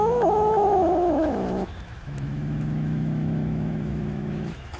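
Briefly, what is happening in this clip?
Angry tabby kitten yowling.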